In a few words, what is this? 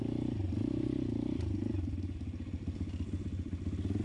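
pit bike engine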